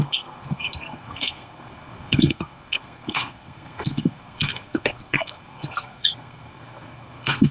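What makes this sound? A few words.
computer keyboard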